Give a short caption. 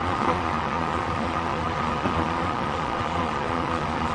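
Running noise of a JR East E531 series electric train heard inside the motor car (MoHa E530): a steady rumble of wheels on rail with a constant hum, at a steady speed.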